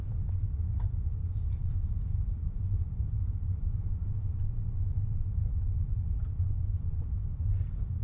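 A steady, loud low rumble, with a few faint clicks.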